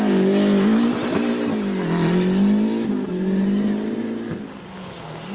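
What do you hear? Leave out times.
Lancia Delta HF Integrale rally cars' turbocharged four-cylinder engines, revving hard, the pitch climbing and dropping again and again through gear changes, over several cut-together passes.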